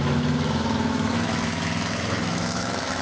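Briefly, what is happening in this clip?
Engines of several pure stock race cars running laps on a dirt oval track: a steady, loud engine drone whose pitch rises and falls as the cars accelerate and pass.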